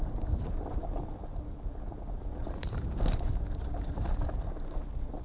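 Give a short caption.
Mountain bike descending a rough dirt and rock trail: a continuous rumble of tyres over the ground and wind on the microphone.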